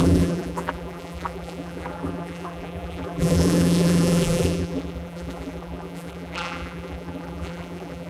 borers digging the entrance to a private parking in a public pedestrian zone - at the cost of citizens; erased trees and most of pavement